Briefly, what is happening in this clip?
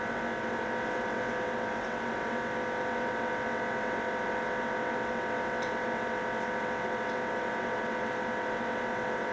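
Steady multi-pitched machine hum from the helium leak test station as the T-Guard accumulates and measures.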